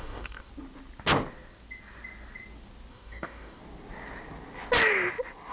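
A microwave oven's door shuts with a knock, then its keypad gives a quick run of short high beeps, with one more beep a moment later. Near the end comes a sudden loud sound whose pitch falls.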